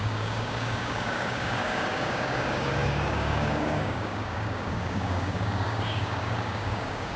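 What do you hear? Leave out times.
Road traffic as police vans and motorcycles drive past: engine hum and tyre noise.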